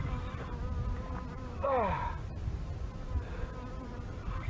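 A steady, faint buzzing hum runs throughout. About two seconds in, a man's voice gives one short sound that falls in pitch.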